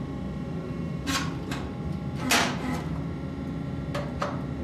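Sharp metallic clicks and clanks from tongs and a red-hot axe blank being worked in a hydraulic forging press, five in all. The loudest is a single ringing clank about halfway through. A steady low hum runs underneath.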